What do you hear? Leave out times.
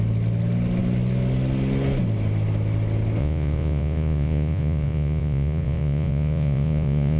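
Air-cooled rear-mounted flat-six engine of a 1961 Chevrolet Corvair Rampside, heard from inside the cab while driving.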